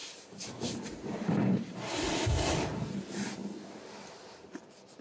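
Feet in thick cotton socks shifting and being set down on a wooden floor: rustling and sliding, with two soft thumps about one and a half seconds in and again a second later.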